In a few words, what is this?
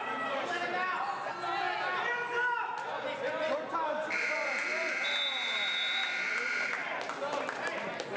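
buzzer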